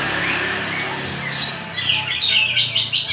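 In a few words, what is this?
shrike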